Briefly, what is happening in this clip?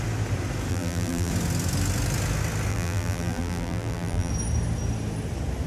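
Street traffic.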